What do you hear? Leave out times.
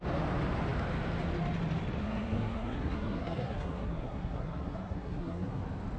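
Busy city street ambience: steady traffic noise from cars and scooters, with indistinct voices of passers-by.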